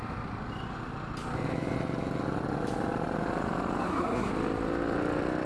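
Sport motorcycle engine running at speed on the road, with road and wind rush. It gets louder about a second in as the bike accelerates, then holds a clear engine note.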